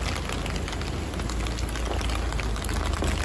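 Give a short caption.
Rain pattering steadily in typhoon weather, a dense crackle of drops over a low rumble.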